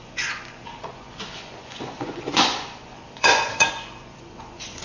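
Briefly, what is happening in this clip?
Eggs being cracked against a glass mixing bowl: a few sharp taps of shell.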